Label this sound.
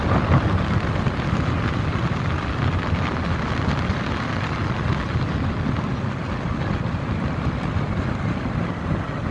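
wind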